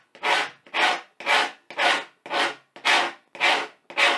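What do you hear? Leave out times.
A hand tool scraping lines into a blackboard in repeated rasping strokes.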